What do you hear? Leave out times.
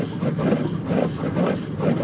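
Marina pump-out suction pump running, pulling water and waste out of a boat's holding tank through the hose while the tank is flushed with fresh water.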